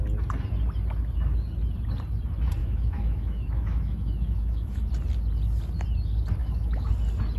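Small birds chirping here and there, over a steady low rumble of wind on the microphone.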